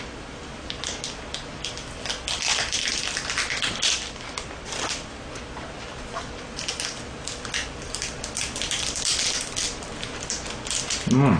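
Small plastic snack wrappers of individually packed mini KitKat bars crinkling and tearing open by hand, in irregular bursts of crackling. There is a short hummed voice near the end.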